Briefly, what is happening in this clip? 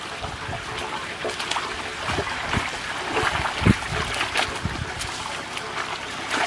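A straw broom sweeping water across a wet concrete floor in repeated swishing strokes, over water running from a hose.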